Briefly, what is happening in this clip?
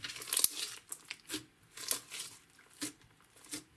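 Green slime with small foam beads being stretched, folded and pressed by hand.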